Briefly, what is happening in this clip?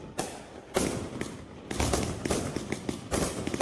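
Aerial fireworks going off: a few sharp separate bangs.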